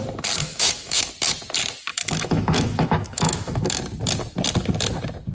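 Hand socket ratchet with an extension and a T30 Torx bit clicking as it is swung back and forth to loosen a throttle-body screw, a run of clicks about three a second with a short break about one and a half seconds in. The screws are stiff because they are threaded into the plastic intake manifold.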